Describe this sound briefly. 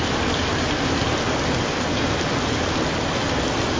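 Heavy rain falling steadily on a wet paved courtyard, with a constant hiss of drops hitting the ground and hard surfaces.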